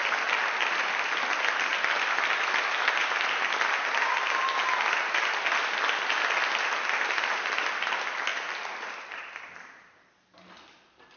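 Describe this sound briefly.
Audience applauding.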